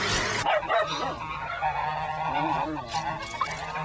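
Farmyard poultry calling: two loud calls close together just before a second in, then quieter, wavering calls.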